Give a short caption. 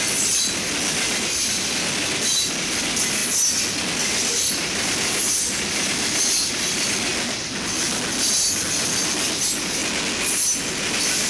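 Loaded CSX coke train's freight cars rolling past at close range. The wheels clack rhythmically over the track in a steady, loud run.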